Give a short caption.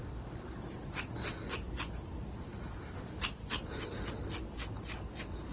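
Scalp being scratched through the hair to lift dandruff flakes: faint, quick scratchy strokes, some coming in short runs.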